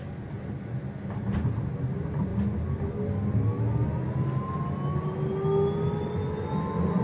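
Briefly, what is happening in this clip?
Tram heard from on board.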